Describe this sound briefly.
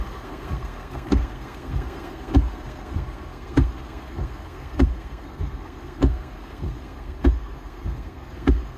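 Windshield wipers sweeping continuously, heard from inside the car.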